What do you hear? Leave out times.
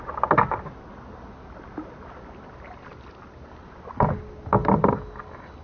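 Fishing kayak being paddled on the water.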